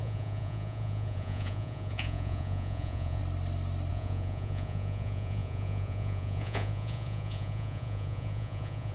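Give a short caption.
Kubota mini excavator's diesel engine running steadily under hydraulic load as its log-splitter attachment works, the engine note dipping briefly several times.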